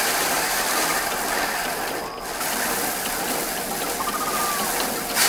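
Rice being threshed: a steady rustling hiss of stalks and grain against a thresher, with a short lull a little after two seconds in and a louder surge near the end.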